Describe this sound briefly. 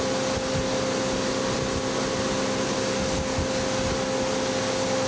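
Motorboat engine running at a steady towing speed, heard from on board, with a loud constant rush of wind and water over it.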